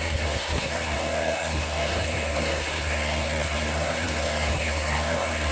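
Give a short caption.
Milwaukee M12 12-volt cordless impact driver.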